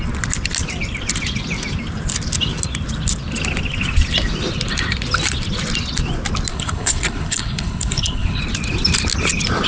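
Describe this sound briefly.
Scattered sharp metallic clicks as a stainless steel hose-clamp band is handled and worked with side-cutting pliers, with faint birds chirping in the background.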